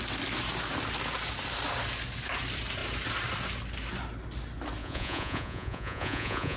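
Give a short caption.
Clear plastic wrap crinkling and rustling in scattered crackles as it is pulled off a rolled diamond painting canvas.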